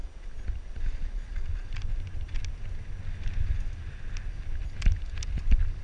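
Mountain bike riding fast down a dirt forest trail, heard from a helmet camera: tyres rumbling over dirt and roots and wind buffeting the microphone, with sharp clacks and rattles from the bike over bumps, loudest a little after four and a half seconds in.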